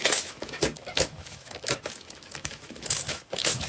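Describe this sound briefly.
Hands squishing and pressing slime. Wet, scattered clicks and drips come first.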